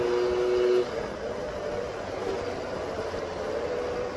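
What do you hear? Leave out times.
Two-stroke scooter engines running hard on the road, among them a Piaggio Zip SP fitted with a 172cc big-bore kit.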